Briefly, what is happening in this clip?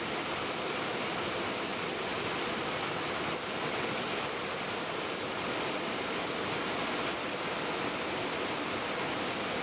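Creek water cascading over rock ledges at small waterfalls: a steady rush of falling water.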